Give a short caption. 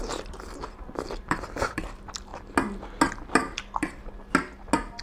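Two people eating instant noodles, slurping and chewing, with forks and a spoon clicking and scraping on plates.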